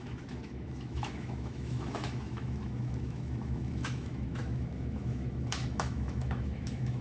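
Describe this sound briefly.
Scattered short clicks and knocks of someone eating crab by hand, heard over a steady low hum.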